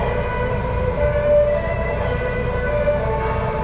東興宮, Gongliao Dist., New Taipei City - In the temple square
In the temple square, Parking lot, Firecrackers
Zoom H4n+ Rode NT4